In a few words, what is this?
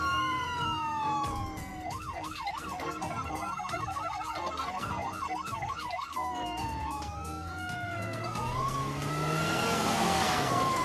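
siren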